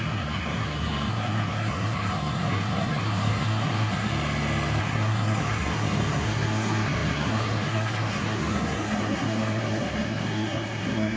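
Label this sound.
tractor engine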